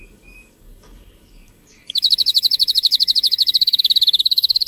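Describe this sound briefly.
Domestic canary singing.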